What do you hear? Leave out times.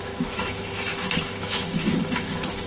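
Paper rustling and crinkling in irregular small clicks as hands fold and press creases into a paper airplane, over a steady low hum.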